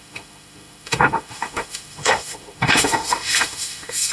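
Handling sounds from a paper booklet and box packaging: scattered rustling with two sharp taps, about two and three seconds in.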